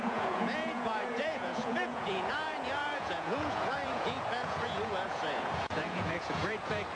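Voices talking over a steady background din of stadium crowd noise, as heard in a television football broadcast.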